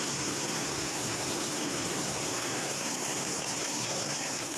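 ZHT automatic glove knitting machine running steadily, a continuous mechanical whirr with a high hiss and fine rapid ticking from the knitting carriage. It is running normally again, its sensors working.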